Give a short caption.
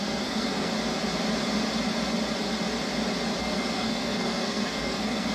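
Television static: a steady, even hiss that never changes, with a low buzz underneath.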